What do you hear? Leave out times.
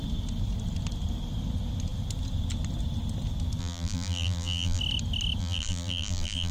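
Campfire embers with small flames crackling.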